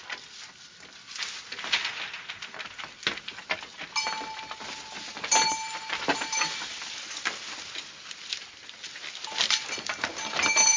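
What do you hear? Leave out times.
Goats feeding on fern fronds: leaves rustling and being torn and chewed, with frequent short knocks.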